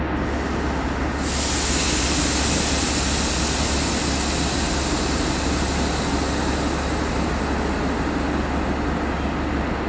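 EP2K direct-current electric locomotive running slowly with a low steady hum. About one and a half seconds in, a loud hiss of compressed air starts abruptly and slowly fades away.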